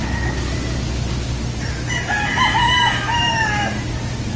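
A rooster crowing once, a single drawn-out crow about two seconds in, lasting roughly a second and a half.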